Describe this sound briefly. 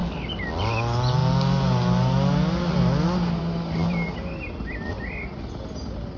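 A small engine revving up and down unevenly, its pitch rising and falling in quick swings, with birds chirping.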